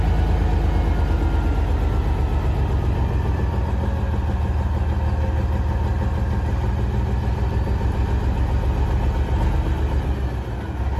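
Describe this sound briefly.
Ford L9000 dump truck's diesel engine running while the hydraulic hoist raises the dump bed.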